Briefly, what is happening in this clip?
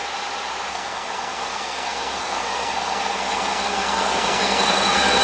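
M62 diesel locomotive, with its two-stroke V12 engine working hard, approaching with a loaded coal train and growing steadily louder, with a steady high whine over the engine noise.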